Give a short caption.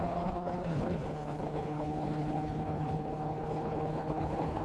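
Suzuki GSX750F inline-four motorcycle engine pulling under acceleration, its pitch climbing steadily.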